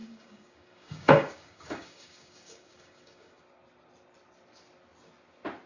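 Knocks and handling sounds of a wooden craft panel and a flower bundle on a tabletop: a sharp knock about a second in, a lighter one just after, and another near the end.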